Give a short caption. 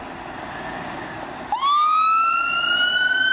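A steady rumble of road noise.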